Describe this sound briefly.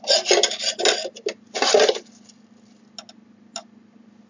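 Metal teaspoon scraping and scooping against porcelain, with several short dry rasping bursts.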